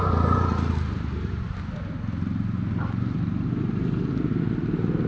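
A motorbike engine running steadily at low speed with a low, even hum, along with road noise.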